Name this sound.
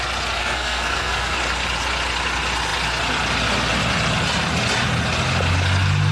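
truck engine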